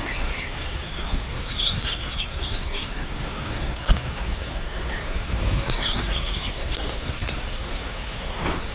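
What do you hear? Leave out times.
Wild birds singing in the background, a stream of short falling chirps throughout, over a steady high hiss and a low rumble of wind on the microphone. Four or five sharp clicks stand out here and there.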